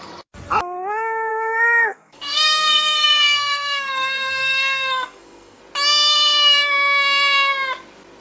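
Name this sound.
cat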